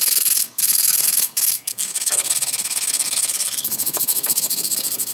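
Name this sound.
sanding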